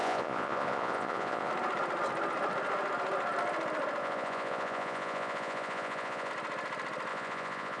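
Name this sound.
kart engine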